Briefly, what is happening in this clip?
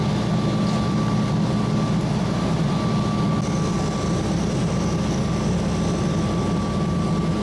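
Fire engine's diesel engine running steadily at the scene.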